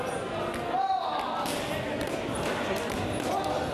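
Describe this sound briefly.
Echoing voices and shouts in a gymnasium hall, with several sharp knocks and thuds from a sports chanbara bout: air-filled foam swords striking and feet on the wooden floor.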